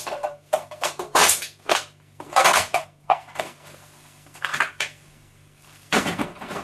CRUSHING BEER CANS
Beer cans being crushed underfoot and put in recycling bin
crackle, crunch